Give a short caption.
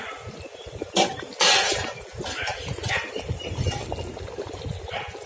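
Murrel fish curry bubbling at a full boil in an aluminium pot.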